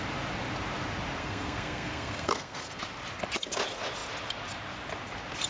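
Tennis rally: a tennis ball is struck by racquets and bounces on the court, giving a handful of sharp hits from about two and a half seconds in, over a steady rushing background noise.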